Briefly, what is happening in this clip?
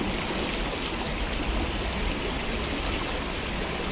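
Small stream in Todoroki Valley flowing steadily, an even rushing of water.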